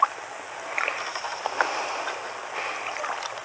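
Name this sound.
fish splashing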